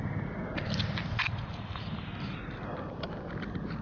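Footsteps on dry leaves and dirt with a few sharp clicks, over a low steady rumble.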